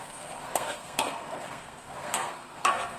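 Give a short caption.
Metal spatula scraping and clinking against an aluminium wok as bamboo shoots, mushrooms and greens are stir-fried with a little water.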